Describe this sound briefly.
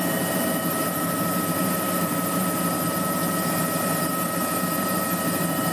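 Bell 206 helicopter in flight, heard aboard: its turbine and rotor run with a constant loud noise and a steady high whine. The sound holds level throughout, with no change in power.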